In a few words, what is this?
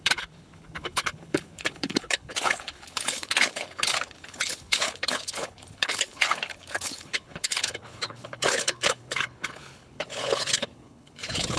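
stones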